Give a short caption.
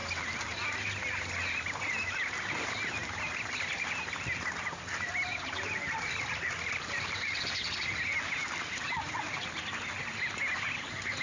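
A large flock of domestic ducks quacking continuously, many short calls overlapping into a steady chatter, with a few louder calls standing out now and then.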